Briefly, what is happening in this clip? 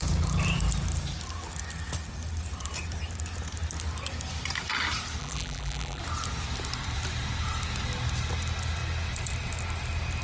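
Wood fire in a stove crackling and hissing under oil-rubbed brinjals roasting whole on the flames, with fine ticking throughout.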